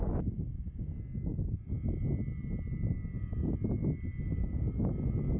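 Radio-controlled model Short Sunderland flying boat passing overhead, its four propeller motors giving a thin, steady whine. Heavy wind buffeting on the microphone comes and goes in gusts underneath and is the loudest part.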